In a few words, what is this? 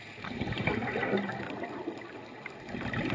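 water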